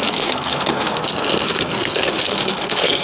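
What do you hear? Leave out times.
Reflective foil bubble insulation crinkling and crackling as it is handled and cut with scissors, with many sharp snips and clicks.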